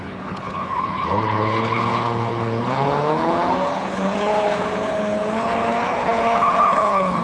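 Autocross car engine running hard, its pitch climbing under acceleration, stepping, then falling and climbing again as the driver works the throttle through the course. Tires squeal in the turns, about half a second in and again near the end.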